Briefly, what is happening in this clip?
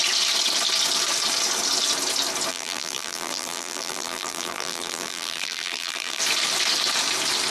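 Breadcrumb-coated egg rolls deep-frying in hot oil. The sizzle surges as the first roll goes in and eases.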